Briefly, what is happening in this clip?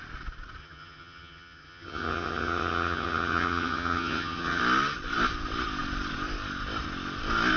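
Yamaha dirt bike engine running under way, its pitch rising and falling as the rider works the throttle and gears.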